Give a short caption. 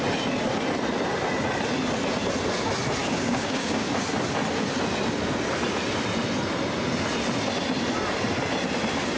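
Freight train's cars (boxcars, covered hoppers and coil steel cars) rolling past close by at speed: a steady rumble with the clickety-clack of wheels over rail joints and a few short wheel squeals.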